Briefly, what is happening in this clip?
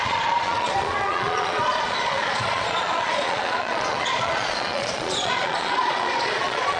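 Basketball dribbled on a hardwood gym floor, heard against the steady chatter and shouting of a crowd in a large indoor arena.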